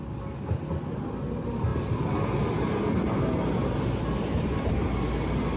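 Small electric train rolling through a level crossing at close range, a low rumble that grows louder about one and a half seconds in, with a few sharp clacks of the wheels over the rail joints. The crossing's warning bell keeps ringing underneath.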